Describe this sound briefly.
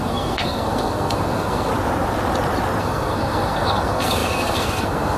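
Outdoor ambience.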